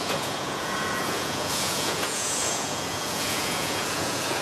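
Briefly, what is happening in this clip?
Steady factory machinery noise, a dense clatter and hiss with a few short high metallic squeals, as industrial robot arms and presses work stainless steel cup tubes.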